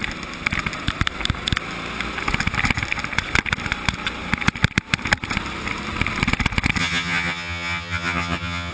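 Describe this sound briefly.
Go-kart engine running at speed, recorded onboard, with frequent knocks and rattles from the chassis.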